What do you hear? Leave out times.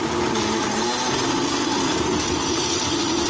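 A few light knocks.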